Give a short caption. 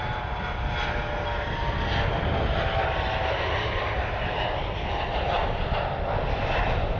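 Bombardier CRJ-900 regional jet taking off, its twin rear-mounted turbofans at takeoff thrust: a steady jet roar with a whine that grows fuller as the jet lifts off and climbs past.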